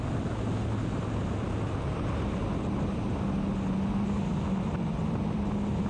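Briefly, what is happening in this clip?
Race car engine running at speed, heard from a hood-mounted camera under heavy wind rush.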